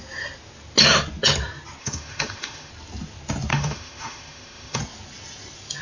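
Computer keyboard being typed on in short, irregular runs of key clicks, with two louder sharp sounds about half a second in and half a second apart.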